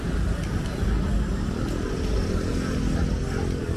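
Busy road traffic close by: motorcycles and cars running past with a steady low rumble. One engine's drone stands out from about halfway through.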